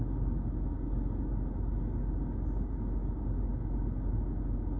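Steady low rumble inside the cabin of a car idling at a red light.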